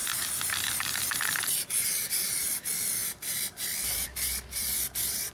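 Aerosol spray-paint can spraying a motorcycle wheel rim: a steady hiss for about two seconds, then a series of short bursts of roughly half a second each, stopping shortly before the end.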